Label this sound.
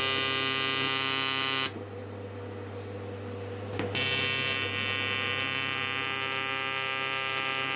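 TIG welder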